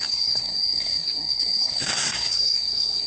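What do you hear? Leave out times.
Steady high-pitched drone of insects, unbroken throughout. A few sharp clicks cut through it.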